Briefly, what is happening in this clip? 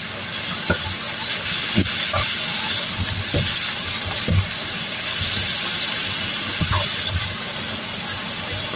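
Wok of chicken feet simmering in sauce with a steady hiss and scattered sharp pops and clicks.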